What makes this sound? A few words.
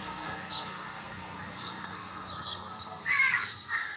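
crow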